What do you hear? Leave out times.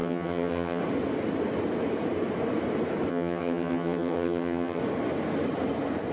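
Siemens Nexas electric suburban train running past along the platform: a steady rumble of wheels on rail and running gear.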